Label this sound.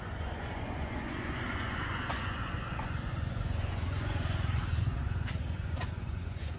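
motor vehicle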